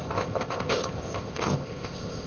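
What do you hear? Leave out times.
Plastic A-pillar trim of a 2012 Toyota Avanza being pulled off by hand: irregular sharp clicks and knocks as the clips let go and the panel is worked loose.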